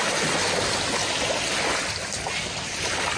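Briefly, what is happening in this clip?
Small lake waves lapping on a gravelly shore, each wash swelling and ebbing at an uneven pace.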